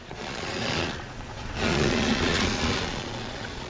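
Soft rubbing and sliding noise as the clock's wooden enclosure is handled and turned around on the desk, in two faint swells.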